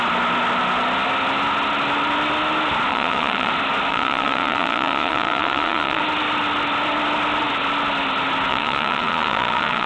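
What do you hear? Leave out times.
Motorcycle engine under way, heard over loud, steady wind rush on the onboard microphone.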